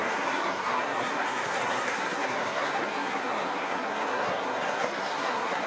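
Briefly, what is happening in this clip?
City street traffic with a tram running along its rails.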